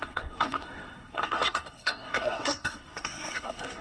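Metal clinking and clicking as a munition is handled at a launcher: a string of sharp clinks, some with a short metallic ring.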